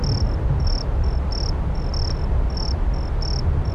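Crickets chirping as night ambience: short high chirps, about two or three a second, alternating shorter and longer, over a low steady hum.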